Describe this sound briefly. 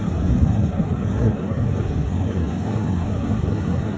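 Small red combine harvester running steadily as it cuts standing wheat: its engine and threshing machinery hum, with a steady whine held over them.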